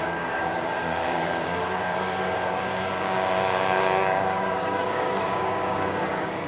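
Approaching diesel locomotive, its engine running with a steady, many-toned drone that swells slightly about three and a half seconds in.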